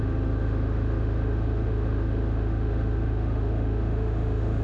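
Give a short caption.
Motorcycle engine running steadily while riding on the road.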